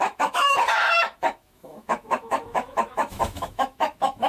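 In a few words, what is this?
chicken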